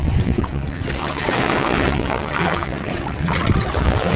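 Bare feet wading into calm, shallow seawater, with soft splashing that swells about halfway through. Wind rumbles on the microphone throughout.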